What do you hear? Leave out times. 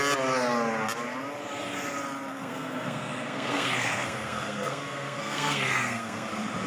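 Racing Vespa-style scooters with two-stroke engines, revving hard one after another. Their pitch climbs, falls and climbs again several times as riders work through the gears and pass by.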